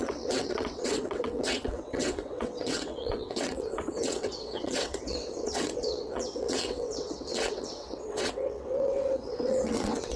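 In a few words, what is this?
hand tool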